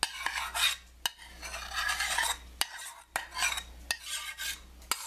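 A spatula scraping thick, creamy chicken-and-cheese sauce out of a pan into a skillet of spinach: repeated wet scraping strokes with short clicks of the utensil against the pans.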